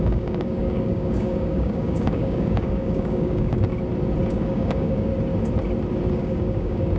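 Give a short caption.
Cabin noise of an Airbus A321-200 taxiing on the ground: a steady hum and rumble of the engines at idle, with two strong held tones. A few light clicks sound now and then.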